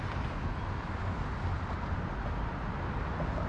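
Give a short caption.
Steady traffic noise from cars on an elevated highway, a constant wash of road sound without distinct events.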